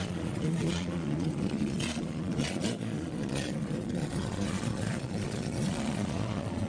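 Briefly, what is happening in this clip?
Banger racing cars' engines being revved, the pitch swinging up and down with the throttle.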